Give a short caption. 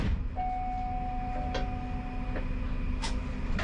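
Siemens Combino tram running.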